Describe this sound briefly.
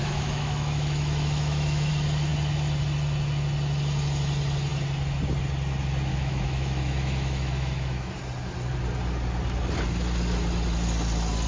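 Heavy truck's diesel engine heard from inside the cab, pulling uphill with a steady low drone that dips briefly a few times.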